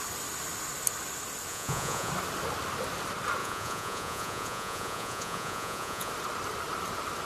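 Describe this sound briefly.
Scuba diver breathing through a regulator underwater, over a steady background hiss.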